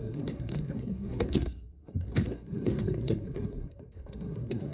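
Wooden toy train rolling along wooden track: a steady low rumble of wooden wheels and cars, with irregular clicks and clacks throughout. The rumble dips briefly about two seconds in and again near four seconds.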